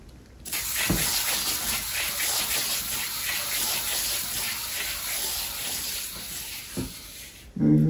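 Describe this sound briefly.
A few light knocks.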